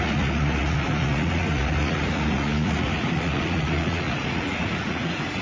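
Steady rain hiss with the low engine rumble of heavy trucks crossing a highway bridge; the rumble eases off near the end.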